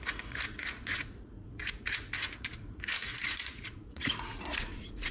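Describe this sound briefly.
Light metallic clinks and ticks, some with a short ringing tone, as the spring collar is fitted onto the threaded body of a Koni coilover shock.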